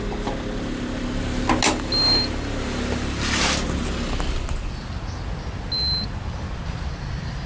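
Handling of a DVD recorder's plastic front-panel flap: one sharp plastic click about one and a half seconds in, then a short rustle of handling. Two short high beeps sound a few seconds apart over a steady low hum.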